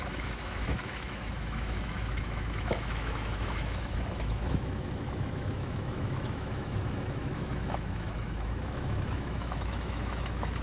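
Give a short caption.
A car driving along a forest road.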